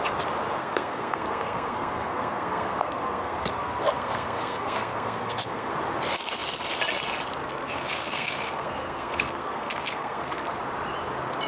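A foil seal is peeled off the rim of a snack canister with a loud tearing rip about halfway through, followed by crinkling of the foil. Before it there are a few light clicks of the plastic lid and can being handled, and near the end a sharp tap as the can is tipped over a glass bowl of dried kelp. A steady background hiss runs underneath.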